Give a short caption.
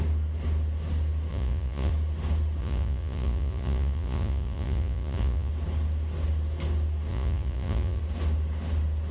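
Tugboat's diesel engines running steadily under way, a heavy low drone with an even throb.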